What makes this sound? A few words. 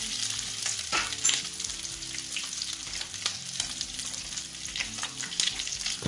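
frying vegetables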